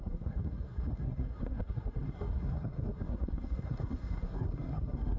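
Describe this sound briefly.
Wind buffeting the microphone of a camera on a moving TVS Victor motorcycle, a loud, steady rumble with no clear engine note.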